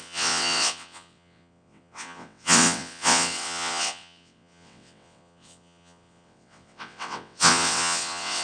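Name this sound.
power tool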